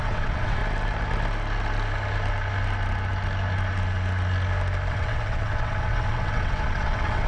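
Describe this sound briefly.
Racing kart engine running hard, heard close up from onboard the kart, its note dropping and climbing as the kart slows for corners and accelerates out. A steady rushing noise runs beneath it.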